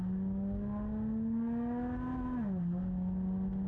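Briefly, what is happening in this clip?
Big-turbo BMW M140i's turbocharged straight-six heard from inside the cabin, its revs rising steadily as it pulls in gear.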